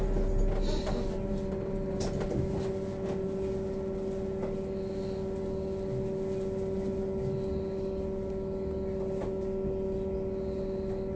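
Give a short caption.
Trolleybus interior: a steady electrical hum of several fixed tones over a low rumble, with scattered clicks and rattles.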